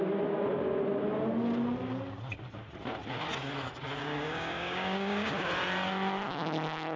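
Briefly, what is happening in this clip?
Racing car engines revving, their pitch sweeping up and down.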